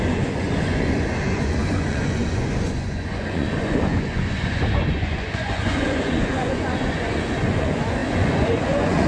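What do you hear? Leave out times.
New CM44AH locomotive 7209 sounding its horn in three blasts.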